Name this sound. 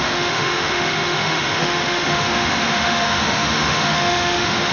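motor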